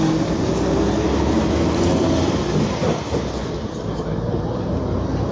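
Cabin sound of a 2017 Hyundai New Super Aero City high-floor natural-gas city bus on the move: the engine running under a steady low rumble of road and body noise.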